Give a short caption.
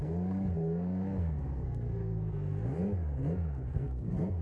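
Snowmobile engine running under a constantly worked throttle, its pitch rising and falling.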